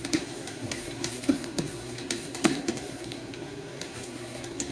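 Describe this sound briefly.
Stylus pen writing on an interactive whiteboard: faint, irregular taps and scratches as each letter is drawn, over a low steady hum.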